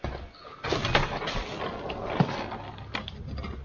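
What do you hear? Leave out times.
A door being opened and closed.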